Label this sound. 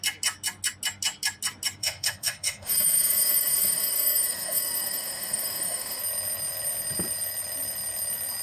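alarm clock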